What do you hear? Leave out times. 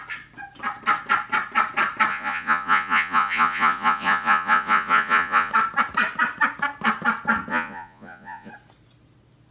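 Firecrackers exploding in water beside a Lego submarine.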